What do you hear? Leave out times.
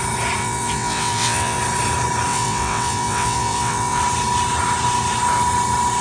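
Iwata airbrush spraying paint with a steady airy hiss.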